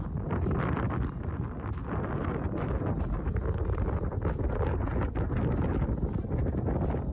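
Wind buffeting a phone's microphone: a loud, continuous low rumble with scattered small clicks.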